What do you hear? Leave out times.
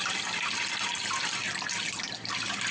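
Water trickling and splashing: a steady babble of many small splashes and droplets.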